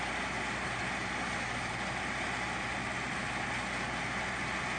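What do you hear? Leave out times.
Fortschritt E514 combine harvester working through a crop of winter barley: its diesel engine and threshing machinery run steadily under load. An even hum with a rushing noise over it, unchanging throughout.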